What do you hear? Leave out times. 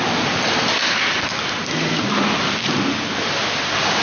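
Loud, uneven rustling and rubbing noise that swells and fades, with a few soft knocks, like a clip-on microphone brushing against vestments as its wearer walks.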